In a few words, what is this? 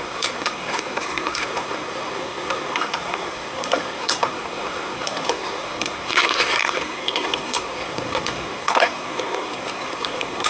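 hand tools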